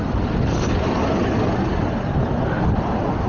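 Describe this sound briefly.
City street traffic noise.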